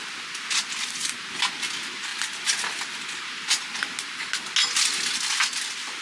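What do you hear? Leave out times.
Handling sounds of a brass folding candle lantern: paper packaging rustling and scattered sharp metal clicks as its hinged panels and top are opened.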